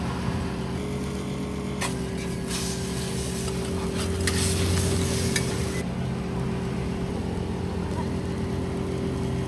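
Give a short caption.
Bread and fillings sizzling on a steel flat-top griddle.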